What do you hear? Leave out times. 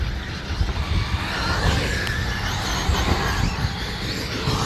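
Electric 1/8-scale RC buggies running on a dirt track: their electric motors whine, rising and falling in pitch as the cars speed up and slow down.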